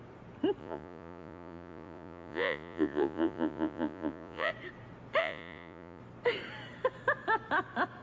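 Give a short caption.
A person giggling in repeated fits of short, rapid laughing syllables, with pauses between the runs. A steady low hum sits underneath.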